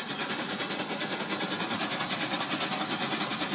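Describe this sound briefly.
A Rail King toy train's motor and wheels rattling steadily along its track.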